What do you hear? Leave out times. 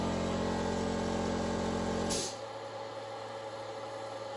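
Steady machinery hum from a CNC router setup.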